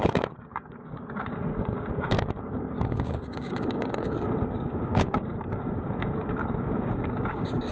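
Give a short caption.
Riding noise from a bicycle as heard by a camera mounted on the bike: a steady rush of wind and tyre noise with frequent sharp knocks and rattles from bumps in the street.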